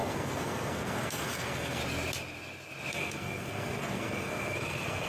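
Metal fork and spoon clicking against plates during eating, over a steady background noise. The background briefly drops out about halfway through, just after a sharp click.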